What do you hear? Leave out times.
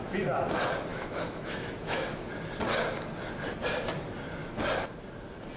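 A man breathing hard during wall-ball shots, with a few faint thuds of the 14-lb medicine ball at irregular intervals.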